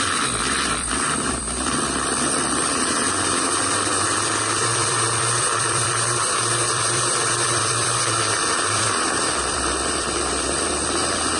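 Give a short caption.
Battery-powered IKEA handheld milk frother whisking milk into foam: a steady motor hum with a frothy hiss, its pitch rising and falling slightly as the whisk moves through the milk.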